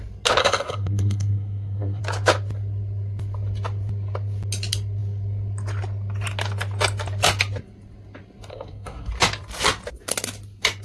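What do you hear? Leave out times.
Plastic stationery being handled and set into a hard plastic pencil box: a string of sharp clicks, taps and clacks with short pauses between them.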